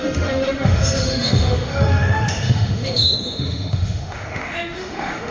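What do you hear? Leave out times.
A basketball bouncing on a hardwood gym floor during live play, with repeated sharp bounces, brief high sneaker squeaks and players' voices ringing in the gymnasium.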